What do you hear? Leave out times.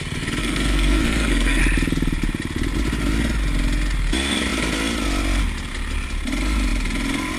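Dirt bike engine running under way.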